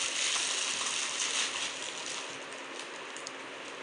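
Clear plastic packaging crinkling and rustling as an orange collar is pulled out of its bag, louder for the first couple of seconds and then a softer rustle.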